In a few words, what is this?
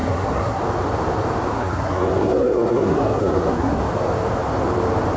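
engine noise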